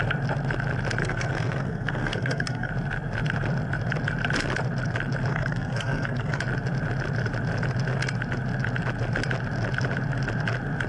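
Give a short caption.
Wind rumble and road vibration picked up by a handlebar-mounted camera on a bicycle under way.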